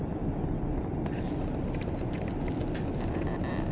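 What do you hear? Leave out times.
Steady low background rumble of room noise, with a few faint clicks.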